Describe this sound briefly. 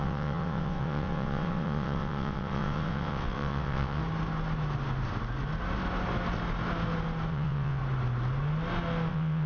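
Race car engine heard from inside the stripped cockpit, pulling hard with its note climbing steadily.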